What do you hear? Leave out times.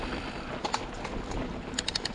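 Canyon Spectral AL 6.0 full-suspension mountain bike riding down a dirt trail, heard from a chest-mounted camera: a continuous rumble of tyres over dirt and stones with frequent knocks and rattles from the bike, under a steady low hum.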